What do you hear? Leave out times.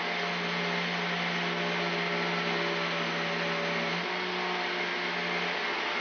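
Electric countertop blender running, puréeing chunks of overripe banana.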